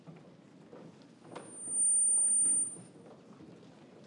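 Footsteps and shuffling of choir members' shoes on a wooden stage floor as they move into place. About halfway through, a loud, high, steady tone cuts in for about a second and a half, then stops.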